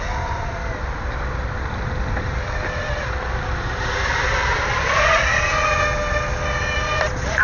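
Small quadcopter's brushless motors whining faintly in flight, their pitch rising about halfway through and then settling as the quad surges in barometer altitude-hold mode.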